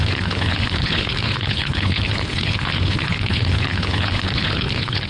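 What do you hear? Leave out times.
Small open wood fire of sticks burning in a ring of stones: a dense, steady crackle of small sharp pops over the rush of the flames and a low rumble.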